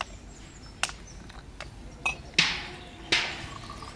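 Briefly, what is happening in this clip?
Glass and metal clinking on a serving tray as small tea glasses and a metal teapot are handled.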